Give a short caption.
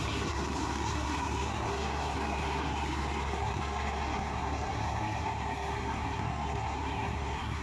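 Al-Ghazi tractor's diesel engine running steadily under load as it drags a rear levelling blade through dry, dusty soil.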